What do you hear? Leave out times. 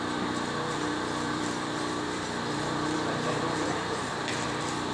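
Steady mechanical hum with several whining tones held throughout.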